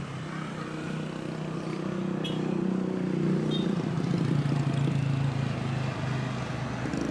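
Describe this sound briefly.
Twin CFM56-7B turbofan engines of a Boeing 737-800 at takeoff thrust as the airliner rolls down the runway and lifts off.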